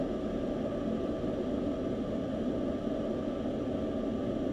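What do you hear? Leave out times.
U-2's jet engine and airflow noise heard inside the cockpit during the takeoff run and initial climb: a steady, loud rush with a constant high whine.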